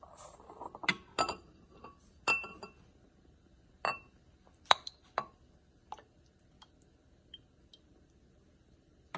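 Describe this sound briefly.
A metal ladle clinking against a porcelain soup tureen and bowl while soup is ladled out.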